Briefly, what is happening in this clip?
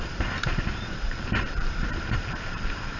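Wind buffeting the microphone of a head-mounted action camera: an uneven low rumble that swells and fades, with a few soft knocks from handling the rod and camera.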